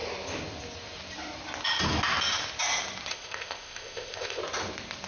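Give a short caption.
Kitchen utensils clattering against pots and bowls.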